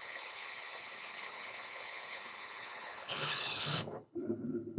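Bathroom sink faucet running water into a glass bottle: a steady hiss that is shut off about four seconds in.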